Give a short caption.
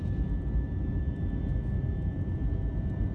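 Airbus A321's CFM56 jet engines heard from inside the cabin during the takeoff roll.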